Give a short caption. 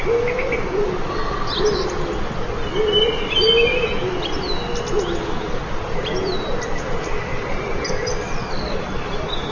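Wild birdsong.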